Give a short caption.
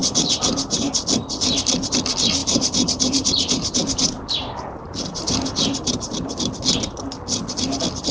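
Fine hand file scraping on metal in quick, repeated strokes.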